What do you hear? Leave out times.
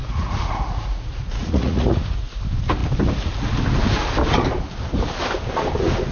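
Plastic rubbish bags and packaging crinkling and rustling as a gloved hand rummages through a dumpster, over a low rumble of wind on the microphone.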